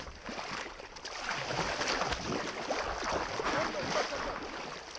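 Pond water splashing and sloshing close by, with bubbling, as a freshly speared tilapia thrashes at the surface and someone wades through the water.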